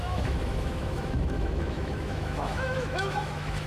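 Outboard motor of an inflatable rescue boat running on the water, a steady low hum that settles in from about halfway through, with faint voices calling.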